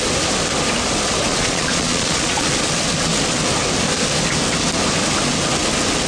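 Steady hiss of light rain falling, with a few faint ticks of drops.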